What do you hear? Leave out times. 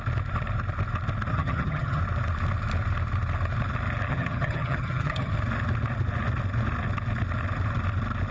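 Honda GX160 single-cylinder four-stroke kart engine running hard at racing speed, heard from on board the kart, with a loud, fairly steady engine note.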